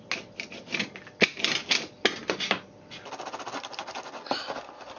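Artist's brayer rolled hard over a thin ridged sheet of tin cut from a tin can, the metal crackling and clicking as it is pressed flat. From about three seconds in the clicks run together into a fast, even rattle.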